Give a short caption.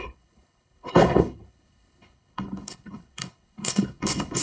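Metal and plastic lawnmower engine parts knocking and clattering on a wooden workbench as they are handled and set down.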